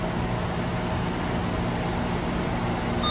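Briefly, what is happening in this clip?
Taipei Metro C321 train standing at the platform with a steady low hum.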